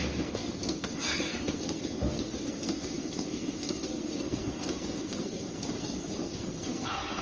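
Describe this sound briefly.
Milking parlour machinery running steadily.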